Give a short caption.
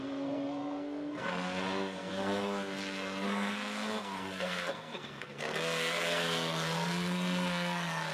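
Historic rally cars, a Porsche 911's flat-six among them, revving hard through tight hairpins, one after another. The engine note climbs and drops again and again with gear changes and lifts off the throttle for the bends.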